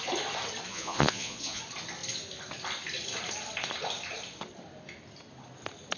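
Water pouring and dripping from cupped hands back into a stone tank of still water, a run of small splashes and trickles that thins to a few separate drips near the end.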